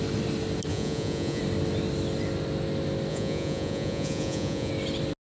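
Steady machine hum with several held low tones over faint street noise, broken by a single sharp click about a second in; the sound cuts off abruptly near the end.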